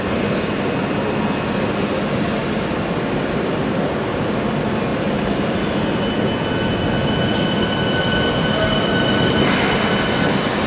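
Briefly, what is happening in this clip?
Merchant Navy class steam locomotive 35028 Clan Line standing with its train, letting off steam.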